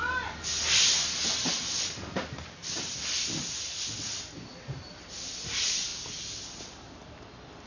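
Three long bursts of hissing, each about a second and a half, followed by a fainter one near the end.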